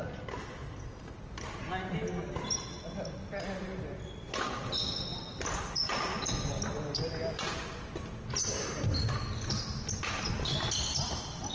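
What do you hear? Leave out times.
Badminton rally in an echoing sports hall: irregular sharp racket strikes on the shuttlecock and footfalls, with short high squeaks of court shoes on the wooden floor.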